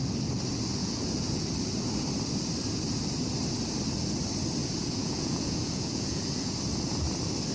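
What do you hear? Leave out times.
Steady outdoor background noise: an even high hiss over a low rumble, unchanging throughout, with no distinct individual sounds.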